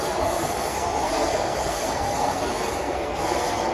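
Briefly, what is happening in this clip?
Running noise of a CRRC Sifang C151B metro train heard inside the carriage.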